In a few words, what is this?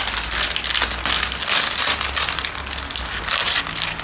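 plastic wrapper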